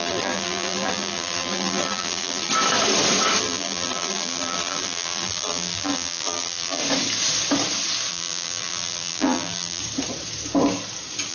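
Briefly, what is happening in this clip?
Sliced onions and whole spices sizzling in hot oil in a metal pot.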